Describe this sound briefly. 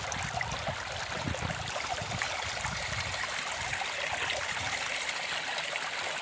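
Water pouring and splashing into a plastic funnel and draining down into a large plastic water jug, a steady trickling and gurgling.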